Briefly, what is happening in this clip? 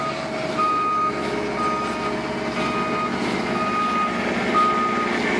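CAT compact track loader running hard while driving a hydraulic Erskine 1812 snowblower attachment.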